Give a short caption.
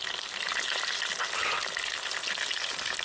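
Whole fish frying in hot oil in a cast-iron pot: a steady, dense sizzle of fine crackles and pops.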